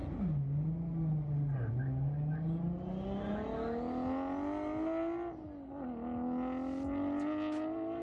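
A high-performance car accelerating hard at full throttle. Its engine note climbs steadily through each gear and drops sharply at each upshift, several times.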